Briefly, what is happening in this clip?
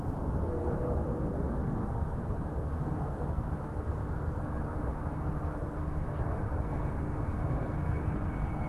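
Twin-turbofan business jet (IAI Astra SPX / Gulfstream G100, Honeywell TFE731 engines) running on approach with a steady rumble.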